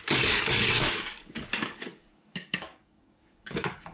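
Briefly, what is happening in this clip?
Food processor pulsed again and again, chopping walnuts with onion and garlic.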